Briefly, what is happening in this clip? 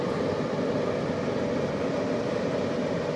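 A programmed pipe-profiling machine's cutting torch cutting circular holes in a steel pipe: a steady rushing hiss over machine hum.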